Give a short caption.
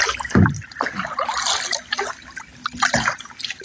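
Kayak paddle strokes in calm lake water: the double-bladed paddle dipping and pulling.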